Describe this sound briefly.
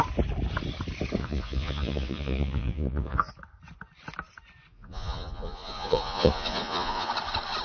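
A radio-controlled rock crawler driving over granite and loose gravel: crunching and clicking of tyres and chassis on rock, with wind rumbling on the microphone.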